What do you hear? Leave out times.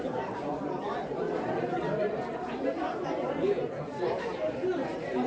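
Indistinct chatter of a group of people talking at once, many overlapping voices with no single speaker standing out.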